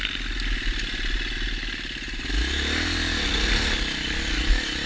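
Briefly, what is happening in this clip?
New KTM EXC two-stroke enduro motorcycle engine being run in, riding at low revs under changing throttle.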